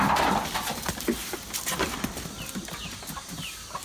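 A brief rustling burst at the start, then scattered light clicks and a few faint, short falling chirps from chickens.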